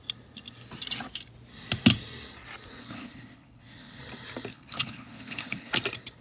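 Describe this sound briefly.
Light clicks and clinks of small 1:64 die-cast metal toy cars being handled, set down and picked up from a pile, with a few scattered knocks.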